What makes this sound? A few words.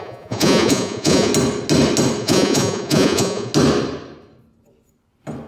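hammer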